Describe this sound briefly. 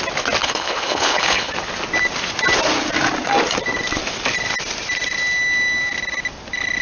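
Crackling and scraping of hands and a tool digging through rotten wood and leaf litter.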